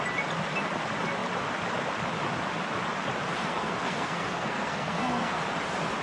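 A steady, even rushing noise of outdoor ambience, with no distinct events.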